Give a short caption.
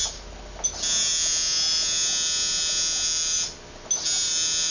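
Hildebrandt .30 Carbine tattoo machine buzzing steadily, run from the power supply's centre button without the foot pedal.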